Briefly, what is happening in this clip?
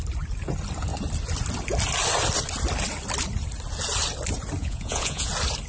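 Water sloshing against a small wooden boat, with a steady low wind rumble on the microphone. Scattered short clicks and rustles come from a caught lobster being handled on board.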